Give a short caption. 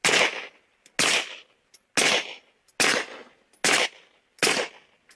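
Suppressed Taurus G3 Tactical 9mm pistol fired through a Rugged Obsidian 45 suppressor with a 9mm end cap, loaded with 124-grain Berry's reloads.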